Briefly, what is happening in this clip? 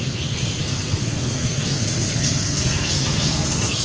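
Steady low rumble of a motor vehicle engine running, with scattered faint high chirps over it.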